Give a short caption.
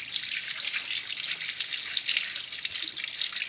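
Water running and splashing as hands wash raw fish, squeezing it in a plastic bag under the stream, with a steady crackly patter and drips.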